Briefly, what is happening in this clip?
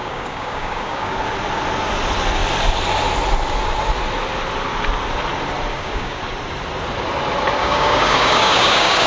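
Road traffic passing on a city street: several vehicles drive by one after another, each a swell of tyre and engine noise that rises and fades.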